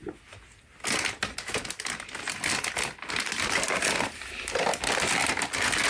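Clear plastic zip-top bag crinkling and rustling as plastic snack containers are pushed into it, starting about half a second in.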